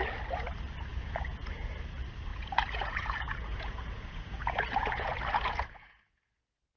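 Shallow water splashing and sloshing in short bursts around hands holding a large wels catfish, over a steady low rumble. The bursts come about half a second in, around two and a half seconds in and about four and a half to five and a half seconds in, and the sound cuts off suddenly about six seconds in.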